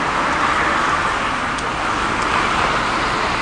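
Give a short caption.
Tram in motion.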